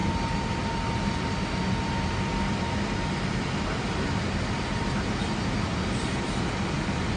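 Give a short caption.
Steady cabin noise inside an Airbus airliner's cockpit in climb: a constant rumble of airflow and engines with a thin steady whine above it.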